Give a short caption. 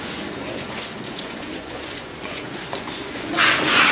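Footsteps and movement noise of someone walking out through a door into the open.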